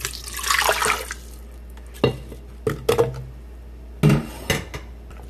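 Water poured into an empty blender jar for about a second. Then chunks of apple and blanched cabbage are dropped in, making a series of knocks and thuds, the loudest about four and a half seconds in.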